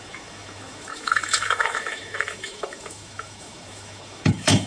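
Coffee poured from a glass vacuum-brewer carafe into a ceramic cup, a short trickling splash lasting about a second and a half. Near the end come two hard knocks close together, the loudest sounds.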